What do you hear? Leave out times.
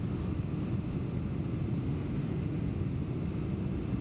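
Cabin noise inside a Boeing 747-400 on approach with flaps extended: a steady, even, low rush of engine and airflow noise with no distinct events.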